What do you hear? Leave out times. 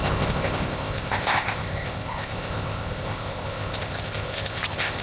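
Diesel engine of a Timberjack 1110D forestry forwarder running steadily under hydraulic load while its crane works.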